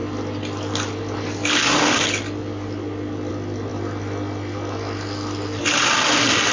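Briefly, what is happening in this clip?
Industrial sewing machine stitching a corset's side seam: the motor hums steadily.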